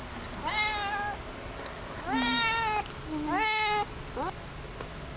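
Domestic cat meowing three times, each call rising in pitch and then held, with a short fourth rising call about four and a half seconds in. The cat is asking to be let outside.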